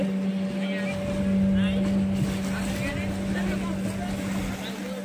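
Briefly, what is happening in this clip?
A steady low hum from an unseen source, with the voices of people bathing in the water over it.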